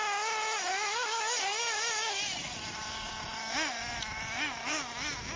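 Small nitro glow engine of a radio-controlled truck running at high revs, its pitch rising and falling over and over as the throttle is opened and eased.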